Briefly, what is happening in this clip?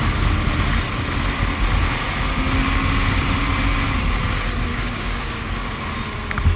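Yamaha snowmobile engine running on the move, its pitch dropping and climbing again several times as the throttle is eased and opened.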